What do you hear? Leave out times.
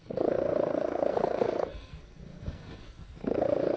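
A domestic cat purring loudly.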